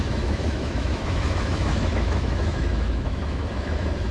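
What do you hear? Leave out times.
Freight cars of a CSX mixed manifest train, tank cars and boxcars, rolling past on the track: a steady, loud noise of steel wheels running on the rails.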